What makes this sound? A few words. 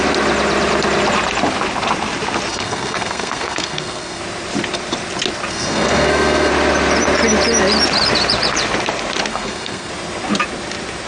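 motor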